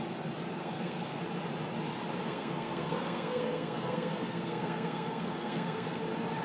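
Interior running noise of an NFTA Metro Rail light rail car in motion between stations: a steady rumble with a faint, steady high whine on top.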